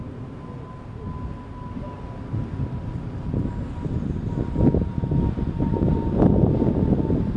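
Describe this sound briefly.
Outdoor city background.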